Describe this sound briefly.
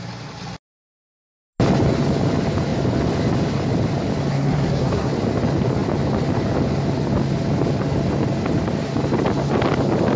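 Motorboat running at speed on open sea: a steady low engine drone under loud rushing water and wind buffeting the microphone.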